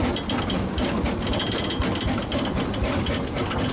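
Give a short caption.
The 1924 narrow-gauge steam locomotive Wee Georgie Wood running along the line, heard on board just behind it: steady steam hiss over a continuous clatter of wheels and rolling stock.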